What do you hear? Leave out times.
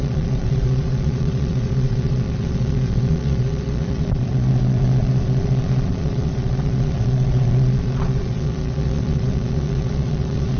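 Steady electrical hum with a few sharp clicks and faint crackles.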